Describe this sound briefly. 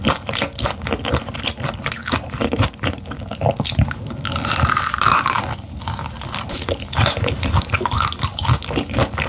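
Close-miked chewing of raw gizzard shad, with many small, irregular crunches and wet mouth sounds.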